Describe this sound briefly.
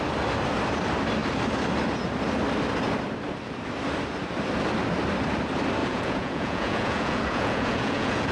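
Tank cars of a Norfolk Southern freight train rolling past: a steady rumble and rattle of steel wheels on the rails, swelling and easing a few times as cars go by.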